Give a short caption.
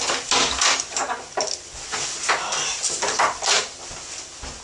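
A door being unlatched and swung open, with a string of clicks, knocks and rustles and footsteps as someone walks through it.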